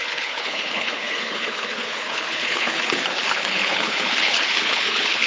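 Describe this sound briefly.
An OO gauge model train running on the layout: a small model tank locomotive's motor and a rake of coaches rolling along the track, with light clicking of wheels over rail joints.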